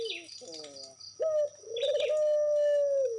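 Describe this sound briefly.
Barbary dove (puter) cooing over and over.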